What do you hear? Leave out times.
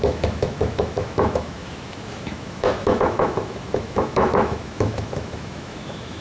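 Fingertips patting flatbread dough (dhapate) flat on a floured wooden chopping board: quick soft taps in about five short runs, with pauses between them.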